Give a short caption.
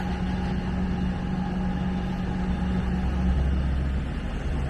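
City road traffic.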